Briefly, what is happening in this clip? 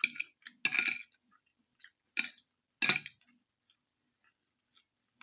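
Eating sounds: a fork and knife tapping and scraping on a ceramic plate, mixed with chewing. The sounds come as short, scattered clicks and knocks, a few of them sharper than the rest.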